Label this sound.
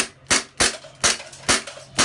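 airsoft gun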